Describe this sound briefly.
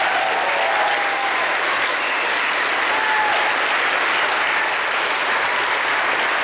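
Audience applauding loudly and steadily after a performance.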